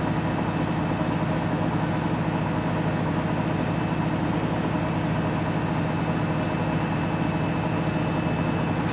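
Front-loading washing machine's drum spinning at a steady speed during the final spin of a half load, a steady hum with a faint high whine over it.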